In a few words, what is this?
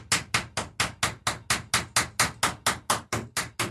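hammer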